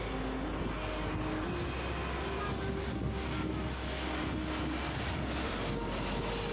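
Jet airliner engine noise, a steady rushing sound that holds at an even level.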